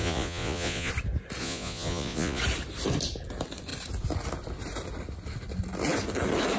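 A YKK zipper on a down parka being pulled open, with the nylon shell rustling and crinkling as hands handle the jacket. The sound comes in irregular scratchy strokes and is somewhat louder after about six seconds.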